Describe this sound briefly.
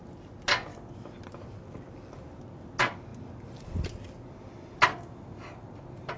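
Raw beef short rib sections set down one at a time on the grates of a Sunterra Pro Argentine grill.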